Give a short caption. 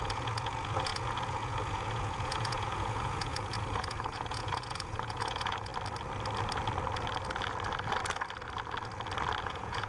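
Mountain bike riding over a dirt and gravel trail: steady wind rumble on the camera microphone, with tyres crunching over gravel and scattered clicks and rattles from the bike.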